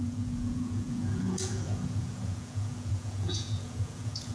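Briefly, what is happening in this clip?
Peanut shells being cracked and peeled by hand, giving about six sharp, irregularly spaced crackling clicks over a steady low hum.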